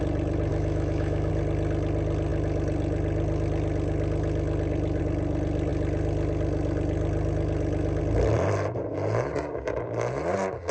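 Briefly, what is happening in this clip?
Straight-piped, catless 2015 Ford Taurus Limited exhaust, very loud.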